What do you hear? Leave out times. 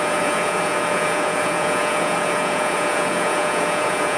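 Reverse-osmosis plant's large electric motor and multistage high-pressure pump running steadily: a loud, even whine made of several steady tones over a constant rushing noise.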